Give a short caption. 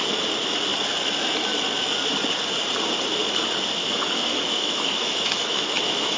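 Steady, high-pitched chorus of insects, such as crickets, droning without a break.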